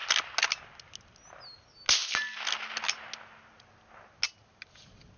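Suppressed Henry lever-action .22 Magnum rifle firing supersonic rounds: several sharp shots, the loudest about one and a half seconds in, with short clicks between them as the lever is worked. A brief metallic ring follows the loudest shot.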